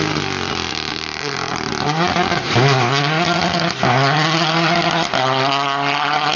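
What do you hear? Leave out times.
Rally car engines revving hard and shifting through the gears as several cars pass one after another, the engine pitch climbing, dropping at each shift and holding high through the bends.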